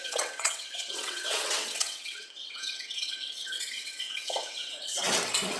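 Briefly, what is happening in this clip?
A kitchen tap running water into a bowl, with short clinks of a spoon against a stainless-steel mixing bowl.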